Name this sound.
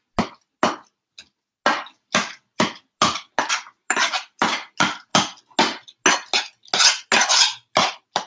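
spoon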